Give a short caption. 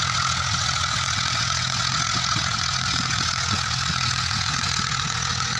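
Massey Ferguson 240 tractor's three-cylinder diesel engine running steadily under load as it pulls a tine cultivator through ploughed soil.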